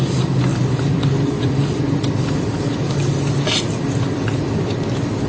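Steady low rumble of vehicles, with one sharp click of a steel spoon against the plate about three and a half seconds in.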